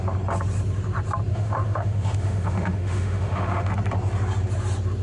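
A plastic pipe fitting being screwed by hand onto the outlet of a plastic pond filter canister: small scratchy clicks and creaks of plastic threads and gasket, over a steady low hum.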